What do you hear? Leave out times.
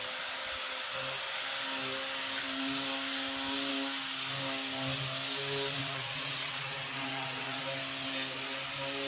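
Handheld electric power tool running under load as it sands back painted timber, a steady hum with a gritty abrasive hiss.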